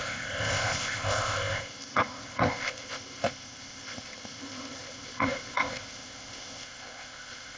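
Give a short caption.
A hand tool striking hard material.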